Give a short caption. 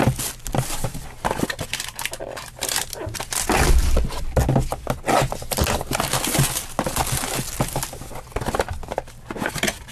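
Cardboard trading-card hobby boxes being torn open and foil-wrapped card packs pulled out and handled, a string of crinkling, tearing and scraping sounds. A few dull thumps come as boxes or packs are set down.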